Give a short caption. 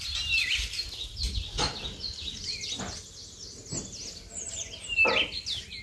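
Small birds chirping, many short high calls in quick succession, with a few faint knocks.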